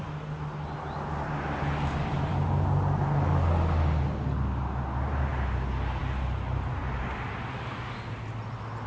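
Road traffic: cars passing, their noise swelling and fading a few times over a steady low engine hum.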